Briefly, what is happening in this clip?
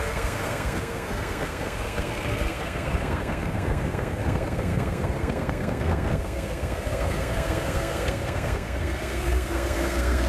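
Small outboard motor running steadily at speed, driving a skiff along, with the rush and splash of its wake.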